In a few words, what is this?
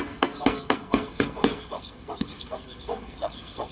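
cleaver chopping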